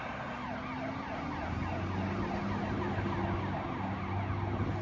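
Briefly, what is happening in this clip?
Fire engine siren sounding in a rapid yelp, its fast repeated pitch sweeps starting abruptly, as the rig pulls out on an emergency response.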